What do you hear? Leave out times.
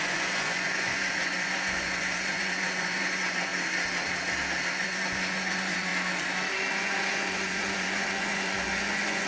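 Electric Indian mixer grinder (mixie) running steadily with a small stainless-steel jar, blending a wet, frothy mix.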